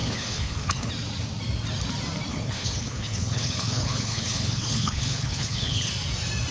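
Outdoor ambience: a steady low rumble with faint high bird chirps, and one sharp click about half a second in.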